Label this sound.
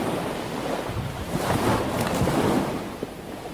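ocean waves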